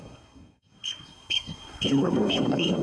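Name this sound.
bird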